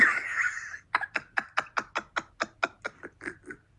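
A man laughing hard: an opening breathy burst, then a quick run of short laughing breaths, about four or five a second, that grow fainter toward the end.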